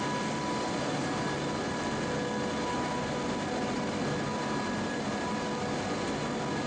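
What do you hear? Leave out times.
Steady running noise of a moving passenger train heard from inside the carriage, an even rush and rumble with a few faint steady tones over it.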